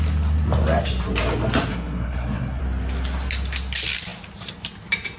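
Light metallic clinks and rattles of tools and brake hardware being handled at a car's front brake caliper, with a louder short scrape about three and a half seconds in. A steady low hum runs underneath and cuts off about four seconds in.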